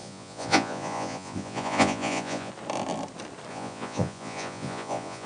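A tight screw being backed out of the side of a window air conditioner with a hand screwdriver: light scraping and creaking with a few sharp clicks.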